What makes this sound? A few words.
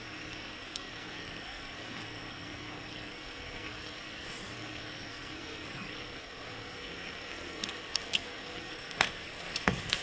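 hum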